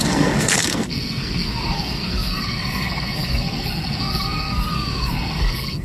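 Night-time chorus of insects and frogs: a steady high insect drone with a trill beneath it and a few slow gliding calls. In the first second, before it starts, a noisier passage with one loud clatter.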